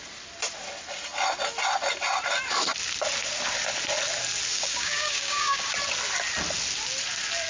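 Steel ladle scraping and knocking against a wok while buffalo intestines fry in it with a steady sizzle. There is a quick run of scrapes between about one and two and a half seconds in.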